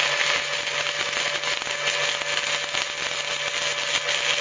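Stick-welding arc from a 1/16-inch 6013 electrode running one continuous bead on thin sheet metal: a steady crackle and sizzle over a low hum.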